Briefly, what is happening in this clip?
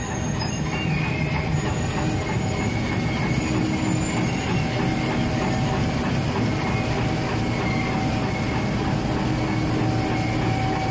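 A sorting machine's conveyors and roller screen running: a steady, loud mechanical din with high metallic squeals that come and go.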